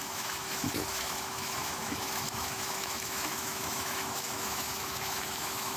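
Fountain jets splashing into a shallow pool: a steady rush of falling water, with a faint steady hum underneath.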